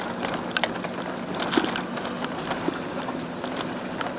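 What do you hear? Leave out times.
School van running slowly, heard from inside the cabin: a steady low hum with scattered irregular clicks and light rattles.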